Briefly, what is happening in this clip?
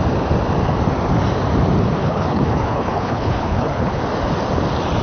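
Small moorland waterfall and stream rushing over rock slabs, a steady loud rush of water, with wind buffeting the microphone.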